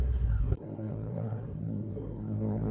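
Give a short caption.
Royal Enfield Continental GT 650's 650 cc parallel-twin running through an open Red Rooster Performance aftermarket exhaust while riding.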